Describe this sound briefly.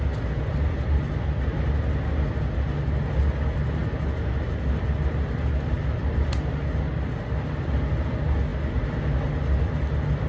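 Steady low rumble of background noise.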